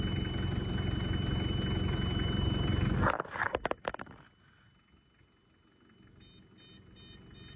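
Still diesel forklift engine idling, with its seat-belt warning beeping in short repeated pips, a fault the owner traces to a loose plug under the seat. About three seconds in, a few sharp knocks and the engine sound stops; near the end the pips come back faintly.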